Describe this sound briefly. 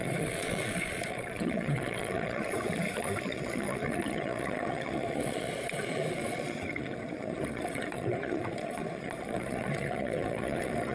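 Muffled underwater sound picked up through a GoPro housing.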